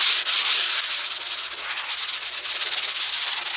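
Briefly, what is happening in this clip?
P180 sandpaper rubbed by hand over the weathered wood inside an old hollowed-out wooden trough.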